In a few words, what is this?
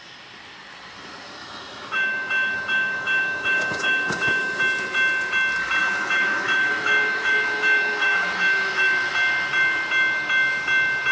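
crossing bell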